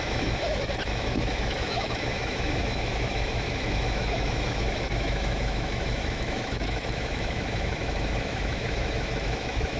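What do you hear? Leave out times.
A vehicle engine idling steadily, with a few faint high chirps above it.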